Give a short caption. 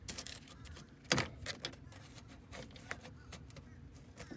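Plastic trim tool prying push-pin retainer clips out of a plastic radiator support cover: irregular sharp plastic clicks and snaps, some quick runs of several and some single ones.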